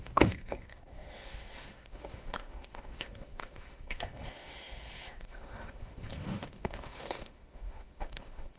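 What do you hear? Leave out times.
Close-miked eating: wet chewing and lip smacks as mouthfuls of fried rice are eaten by hand.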